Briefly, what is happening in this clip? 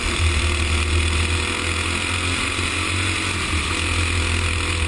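Racing go-kart engine running hard on track, its pitch rising and falling with speed through the corners.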